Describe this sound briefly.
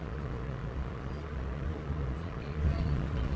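Amtrak Downeaster passenger train heard from inside an Amfleet I coach, rolling slowly out over the station tracks. A steady low rumble runs throughout.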